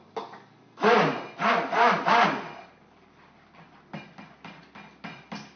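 Handheld immersion stick blender run in three or four short loud bursts in cold-process soap batter, the motor spinning up and down with each pulse, followed by a run of light knocks and taps. The pulsing keeps the lye and oils at a fluid, light trace rather than a thick one.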